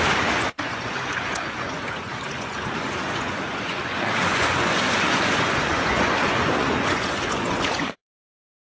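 Shallow surf washing and water sloshing around people wading waist-deep in the sea. The sound drops out for an instant about half a second in and cuts off abruptly near the end.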